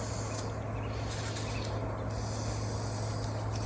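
Knife cutting into a green willow twig, with faint ticks and one sharp click near the end, over a steady low hum.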